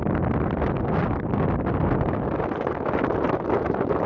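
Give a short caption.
Wind blowing hard across the microphone, a dense rushing noise with gusty swells.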